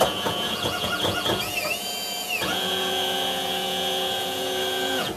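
Diamond-head engraving machine's motors whining in rising and falling tones with sharp ticks as it finishes the last strokes on a gold plate. Then a steady whine of several tones as the head travels away to its rest position, stopping about five seconds in and leaving a fainter hum.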